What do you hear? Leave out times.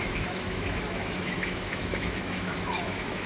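Tofu cubes sizzling as they deep-fry in a wok of hot oil.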